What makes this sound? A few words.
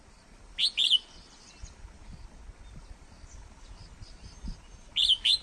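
bulbul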